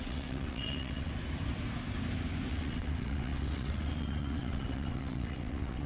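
Steady low outdoor rumble, with a few faint, short high chirps.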